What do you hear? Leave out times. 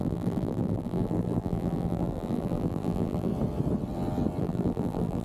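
Motorcycle engine running steadily while riding, with road and wind noise.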